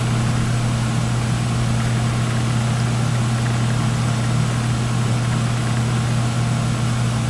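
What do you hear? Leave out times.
A steady low hum that does not change, like a machine or engine running constantly, with a faint high whine above it; no bird calls can be made out.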